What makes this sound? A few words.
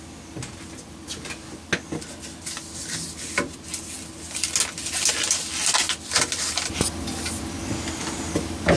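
kitchen handling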